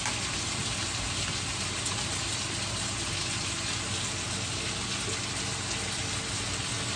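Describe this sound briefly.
Pork belly cubes frying in a pan, a steady sizzle with a few faint crackles, over the steady hum of an electric box fan.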